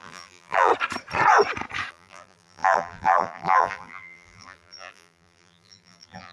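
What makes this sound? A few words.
dog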